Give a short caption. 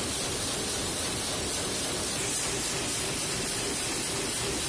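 Loud, steady din of aluminium can production-line machinery: a dense mechanical roar with a faint steady hum underneath.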